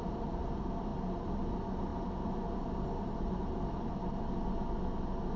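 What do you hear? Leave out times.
Steady engine and road noise inside a car's cabin as it drives slowly, a constant drone with a few faint held tones.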